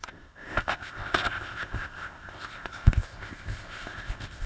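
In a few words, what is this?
fishing reel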